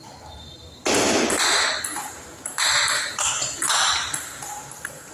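Table tennis ball being hit back and forth in a serve and short rally: several sharp pinging clicks of the ball on rubber bats and tabletop, each with a short ring, roughly half a second to a second apart, with the first strike coming about a second in.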